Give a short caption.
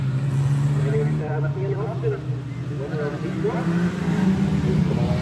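Engines of a small pack of saloon race cars accelerating away at a race start and running round the oval.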